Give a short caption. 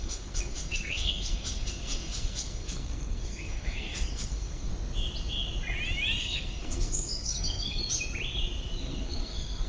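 Several wild birds calling: short, arching chirps repeated again and again and overlapping.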